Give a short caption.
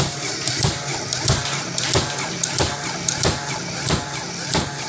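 Automatic Lego gun running on its battery-driven Lego motor.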